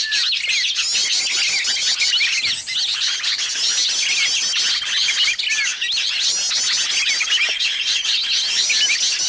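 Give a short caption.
A dense, noisy chorus of many sooty-headed bulbuls chattering and calling over one another, with a short level whistled note recurring several times. This is a bulbul lure recording, played to draw wild bulbuls in.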